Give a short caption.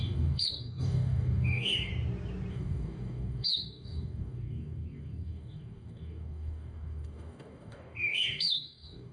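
Sooty-headed bulbul calling.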